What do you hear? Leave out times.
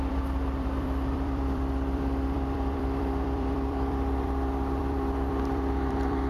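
Diesel switcher locomotive's engine running steadily, a low, even drone that holds the same pitch throughout.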